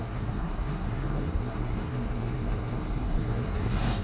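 Car engine and tyre noise heard from inside the cabin while driving on a highway: a steady drone with a low engine hum that drops slightly in pitch about a second in. A brief hiss rises near the end.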